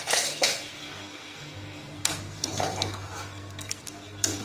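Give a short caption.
Metal clanking as an aluminium pressure cooker's lid is taken off and a metal ladle scrapes and knocks against the pot while the chicken masala is stirred. Several separate clanks sound over a steady low hum.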